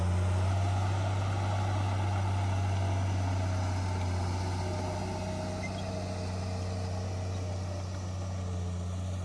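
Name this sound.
bulldozer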